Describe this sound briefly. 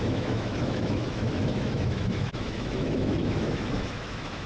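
Steady rain falling on a window pane.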